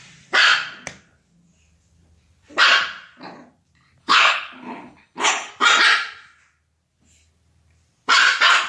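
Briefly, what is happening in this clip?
Shih Tzu puppy barking.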